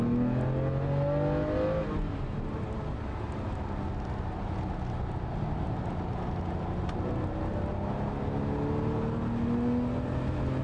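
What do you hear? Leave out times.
Porsche 997 Carrera S's 3.8-litre flat-six under hard acceleration, heard from inside the cabin: the revs climb in long pulls through the gears with a quick dip at each upshift.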